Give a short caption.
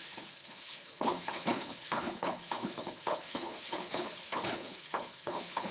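Metal spoon stirring and scraping ground masala paste as it fries in oil in a metal kadai: quick repeated scraping strokes over a steady sizzle. The paste is being sautéed until its raw smell goes.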